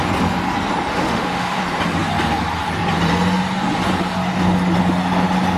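A four-axle dump truck's diesel engine running steadily while its tipping body is raised to dump a load, with a steady low hum.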